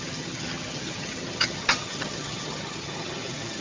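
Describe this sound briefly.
Steady hissing background noise.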